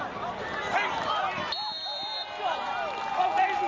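Football crowd in the stands: many voices shouting and cheering at once, with a long drawn-out yell near the end. A brief high-pitched steady tone sounds just under halfway through.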